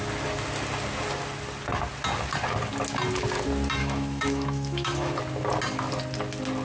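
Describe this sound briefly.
Battered ginger slices sizzling in shallow oil in a frying pan.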